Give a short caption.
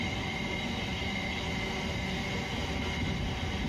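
GB Railfreight Class 66 diesel locomotive passing close.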